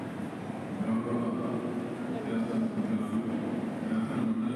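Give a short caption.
A man's speech amplified through public-address loudspeakers, loud and continuous with short pauses between phrases.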